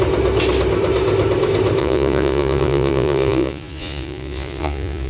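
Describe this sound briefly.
Singer Merritt electric domestic sewing machine running steadily, stitching through fabric.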